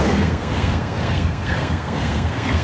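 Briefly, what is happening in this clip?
ICE 1 high-speed train passing through a station at speed.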